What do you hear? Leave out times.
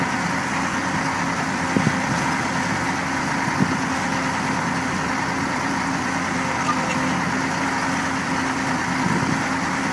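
Excavator diesel engine running steadily at a low idle-like hum.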